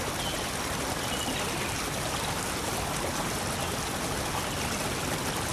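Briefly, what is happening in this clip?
Steady rush of flowing water, even and unbroken.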